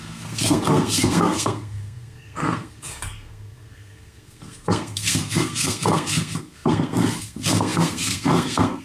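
Stone roller (batta) rolled back and forth over wet chopped coriander and mint on a flat stone grinding slab (sil), a rough scraping grind with each stroke. A short burst of strokes, a pause, then a steady run of about two strokes a second from about halfway through.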